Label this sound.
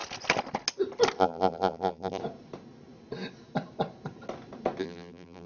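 laughter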